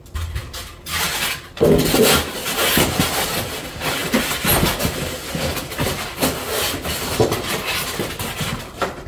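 A mirror and its cardboard shipping box being handled on the floor: a knock about a second in, then continuous cardboard rustling and scraping with small knocks, cut off abruptly near the end.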